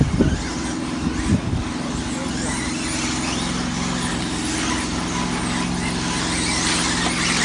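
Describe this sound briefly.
Radio-controlled four-wheel-drive cars racing around a track: high-pitched motor whine and tyre noise that swells and fades as they pass, over a steady low hum, with a couple of sharp knocks.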